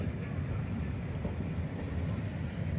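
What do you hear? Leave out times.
Passenger coaches of a departing train rolling steadily past, a continuous low wheel rumble with occasional faint clicks over the rail joints.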